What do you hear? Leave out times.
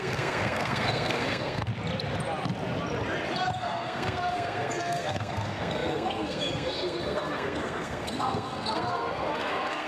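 Footfalls and sneaker squeaks of players running on a hardwood gym floor, under steady shouting and chatter from players and spectators in a large sports hall.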